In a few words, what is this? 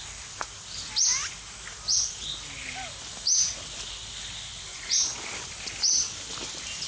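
bird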